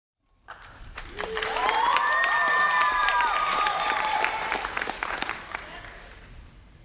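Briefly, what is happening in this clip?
Audience applauding, with shouted cheers and whoops over the clapping.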